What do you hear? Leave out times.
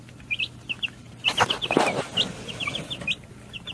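Young chicks peeping throughout, in quick runs of short high-pitched cheeps.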